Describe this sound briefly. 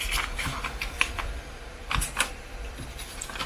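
A stiff black card cover being lifted off a trading-card presentation box. Scattered light clicks, taps and short scrapes of card being handled.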